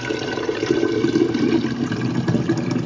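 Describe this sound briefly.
Homemade lemonade being poured.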